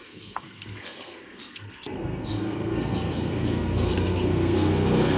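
Kymco DTX 360 scooter's liquid-cooled engine starting about one and a half seconds in and running with a steady low drone that grows louder, just after a coolant refill. Faint bird chirps are heard before it.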